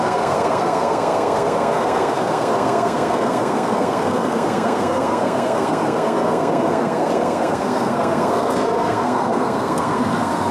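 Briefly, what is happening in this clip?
Perce-Neige underground funicular car descending at its full speed of 12 m/s through its tunnel, heard from inside the driver's cab: a loud, steady rolling rumble of the car on its rails.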